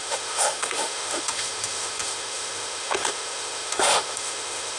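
Scattered sharp computer mouse clicks, a dozen or so, with a quick double click about three seconds in and a brief rustle just after four seconds, over faint recording hiss.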